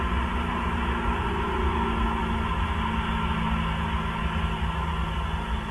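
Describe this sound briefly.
Steady hiss with a faint low hum from an outdoor camera microphone; no owl calls.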